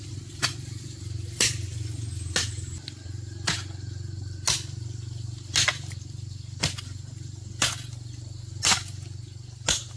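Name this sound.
hoe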